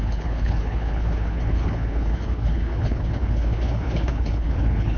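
Vehicle riding along a rough dirt road, heard from inside the cab: a steady low engine and road rumble with scattered short rattles and knocks.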